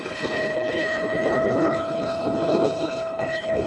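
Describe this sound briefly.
Radio-controlled model airplanes flying overhead: the steady whine of their motors and propellers, shifting up and down in pitch.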